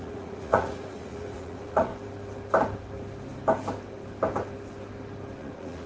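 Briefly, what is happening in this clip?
A hand mixing a crumbly wheat-flour mixture in a glass bowl.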